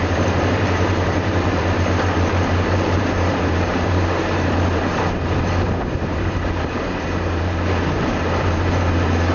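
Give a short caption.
Air drilling rig boring a well, powered by a Vesta VA650X2 diesel-driven portable screw compressor at 400 psig: a loud, steady mix of low diesel engine drone and drilling and air noise.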